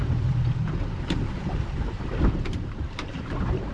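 A boat's engine hums steadily and stops about a second in, leaving wind on the microphone and water noise, with a few sharp clicks.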